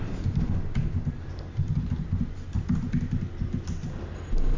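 Typing on a computer keyboard as a user name and password are entered: irregular runs of key presses with short pauses, and a heavier thump near the end.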